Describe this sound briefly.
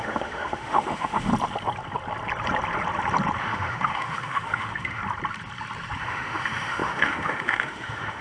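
Underwater sound through a dive camera's housing.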